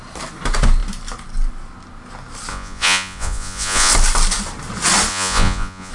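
Irregular clicks, taps and knocks of trading-card boxes and card stacks being handled and set down on a glass counter, the loudest about a half, three and a half and five and a half seconds in.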